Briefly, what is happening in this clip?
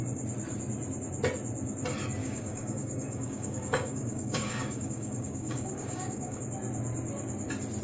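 Metal spatula knocking and scraping against an iron tawa while a roti sandwich is pressed and turned: a handful of sharp clinks.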